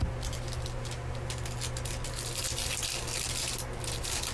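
Baseball trading cards sliding and flicking against each other as a stack is flipped through by hand: a run of short papery swishes, busiest about halfway through. A faint steady low hum runs underneath.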